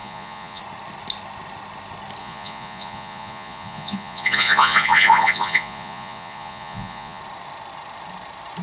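Coconut water dripping drop by drop from a hole in a coconut into liquid in a ceramic bowl. About four seconds in, it runs as a thin pouring stream for roughly a second and a half, then falls back to single drips.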